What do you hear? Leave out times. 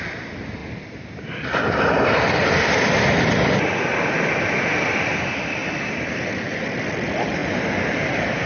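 Ocean surf breaking and washing up a sandy beach, rising and falling in swells.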